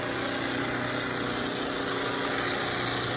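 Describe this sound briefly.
Two tractor engines, a Ford 3600 and a Sonalika 60, running hard and steady under full load as the tractors pull against each other in a tug-of-war, one exhaust blowing black smoke.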